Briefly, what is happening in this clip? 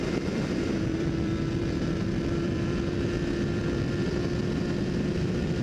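Suzuki GSX650F inline-four engine running steadily at high revs at highway speed, under heavy wind rush on the microphone.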